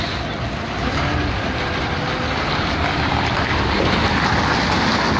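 Diesel engine of a 14-wheel heavy truck running as it drives off, a steady low rumble that grows slowly louder toward the end.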